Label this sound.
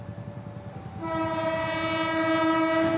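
train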